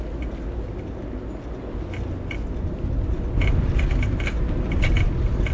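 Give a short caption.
Riding a bicycle.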